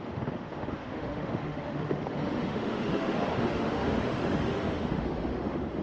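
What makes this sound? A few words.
footsteps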